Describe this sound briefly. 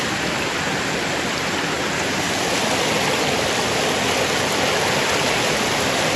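Steady rushing of a shallow, rocky creek flowing over stones.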